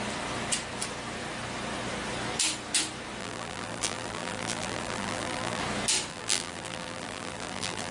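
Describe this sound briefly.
Torque wrench on a Ford 460 big-block's head bolts clicking off at its set torque.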